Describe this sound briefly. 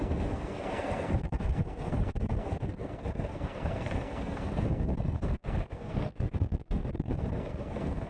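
Helicopter hovering overhead with a slung load, its rotor and engine running loud and steady, with wind buffeting the microphone.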